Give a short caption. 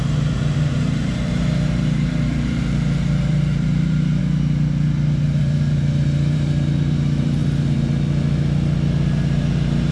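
An engine running steadily at a constant speed, with no pauses or changes.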